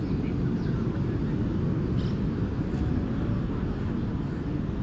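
Steady low rumble of wind buffeting a body-mounted camera's microphone, with one sharp knock right at the end.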